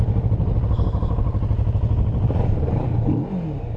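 2017 Kawasaki Z650's parallel-twin engine running through its stock exhaust as the bike rolls slowly: a steady low note, easing briefly near the end.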